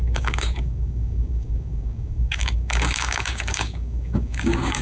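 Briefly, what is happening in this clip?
Plastic snack packets crinkling and rustling in the hands.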